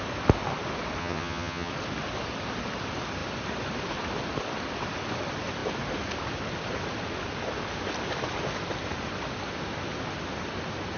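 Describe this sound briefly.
Shallow, rocky creek rushing steadily over stones, with a few short splashes and knocks as dogs run through the water.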